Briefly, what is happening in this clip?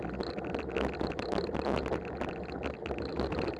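Mountain bike riding over a snow-covered trail: a steady rumble of tyres on snow, broken by frequent knocks and rattles from bumps.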